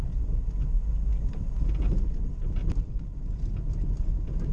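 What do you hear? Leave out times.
Off-road 4x4 driving along a rough grass track, heard from inside the cab: a steady low engine and drivetrain rumble with small knocks and rattles from the bumps.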